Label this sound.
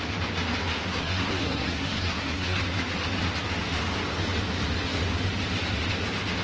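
freight train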